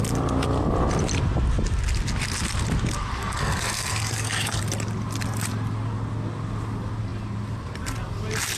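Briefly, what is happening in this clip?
A steady low engine hum from a vehicle running nearby.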